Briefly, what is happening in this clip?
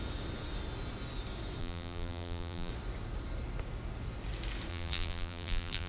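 Steady high-pitched insect chorus.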